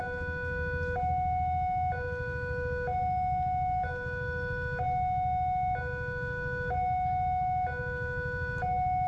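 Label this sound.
crossing siren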